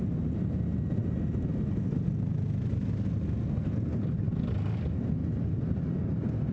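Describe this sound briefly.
Jet airliner at takeoff power, heard from inside the cabin over the wing: a steady, deep rumble of engines and runway through the takeoff roll and lift-off.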